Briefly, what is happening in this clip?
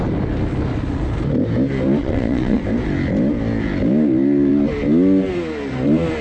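Kawasaki 450 single-cylinder four-stroke dirt bike being ridden, its engine revving up and down through the gears, with wind noise on the onboard microphone.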